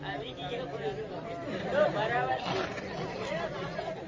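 Speech and chatter: several voices talking.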